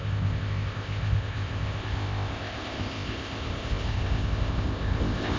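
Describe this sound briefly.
Diesel engine of a heavy truck idling with a steady low hum, with a ROPA Maus 5 sugar-beet cleaner-loader working farther off.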